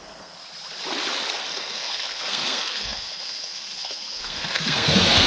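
Small waves washing onto a pebble beach, the noise of the sea swelling and ebbing, with the loudest surge about four and a half seconds in.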